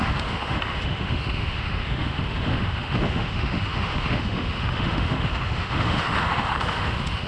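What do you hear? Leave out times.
Mountain bike riding down a rocky trail with steps: a fast, uneven run of knocks and rattles from the tyres and bike going over rock.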